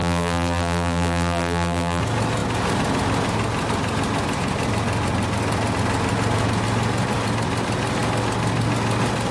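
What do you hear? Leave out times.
Work boat's engine running steadily at close range while it drives a rope winch hauling a sunken car up from the seabed.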